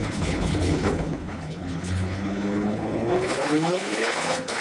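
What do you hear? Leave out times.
Hyundai Genesis Coupe race car's 3.8-litre V6 running on a chassis dyno.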